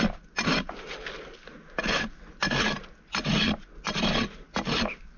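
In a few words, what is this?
hoof rasp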